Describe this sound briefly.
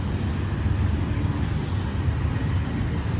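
Steady city traffic noise: cars and motorbikes running on the surrounding roads, a continuous low rumble and hiss.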